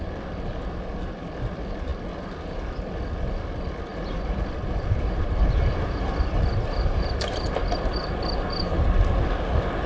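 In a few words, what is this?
wind noise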